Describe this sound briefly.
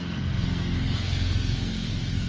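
An engine or motor hums steadily in the background, its pitch shifting a little, over a steady hiss.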